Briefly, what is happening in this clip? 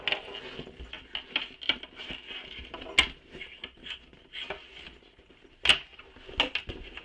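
Vinyl and fabric rustling and crinkling as a sewn vinyl backpack is pushed and pulled right side out through its lining, with frequent sharp clicks and taps of the bag's metal hardware knocking about.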